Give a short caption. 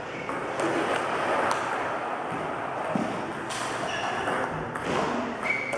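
Table tennis balls clicking off paddles and the table in quick, irregular succession during a multiball feeding drill, the coach feeding balls one after another from a bowl and the player returning them.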